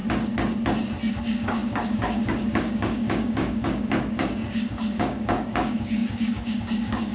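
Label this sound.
air hammer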